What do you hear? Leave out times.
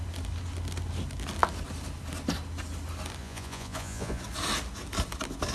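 Kittens pawing and scratching at a cardboard box.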